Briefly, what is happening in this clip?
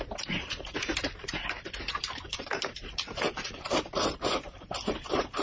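Close-up eating sounds: noodles and broth being slurped and chewed, with many short wet smacks and clicks.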